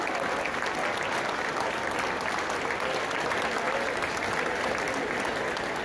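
Audience applauding: dense, steady clapping with a few voices calling out over it.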